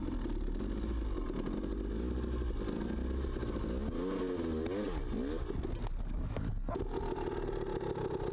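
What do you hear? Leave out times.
Off-road dirt bike engine running at low trail speed, its revs rising and falling over and over as the throttle is worked over rough ground.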